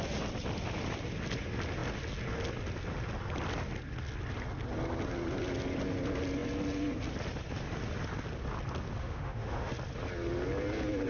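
Off-road motorcycle engine running hard at racing speed, its pitch rising and falling with throttle and gear changes, with heavy wind rushing over the microphone.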